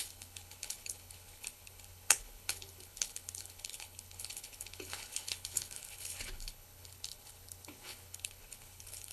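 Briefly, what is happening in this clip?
Rice balls frying in an electric skillet: faint, steady sizzling with scattered small crackles and ticks, over a low hum.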